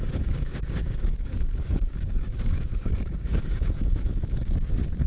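Wind buffeting the microphone of a handlebar-mounted phone on a moving Bajaj Dominar motorcycle, a loud, fluttering rumble over the bike's running engine and tyre noise.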